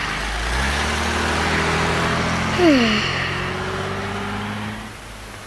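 A motor vehicle's engine hum that swells about half a second in and fades away near the end, with a short falling tone about two and a half seconds in.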